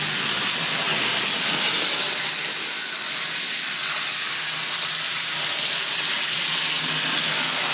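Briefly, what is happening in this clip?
Model trains running on the layout's track: a steady rolling hiss with a low hum beneath.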